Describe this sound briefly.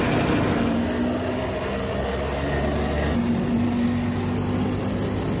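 Steady vehicle engine rumble mixed with a loud wash of road or wind noise, as heard from inside a moving vehicle.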